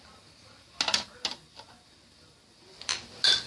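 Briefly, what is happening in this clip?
Marbles clattering through a marble run toy. A few separate clicks come first.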